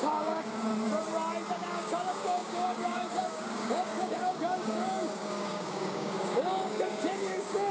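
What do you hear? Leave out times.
A pack of Rotax Max 125 karts, single-cylinder two-stroke engines, racing past together. Many engines overlap, each one's pitch rising and falling as the karts ease off and accelerate through the corners.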